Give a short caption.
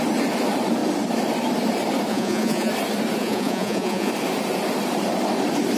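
Indian Railways passenger coaches rolling past along the platform: a steady rumble of wheels on the track, even throughout, with no horn.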